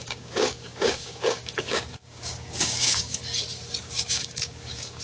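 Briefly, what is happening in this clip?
Crunchy oats-and-honey granola bar crunching.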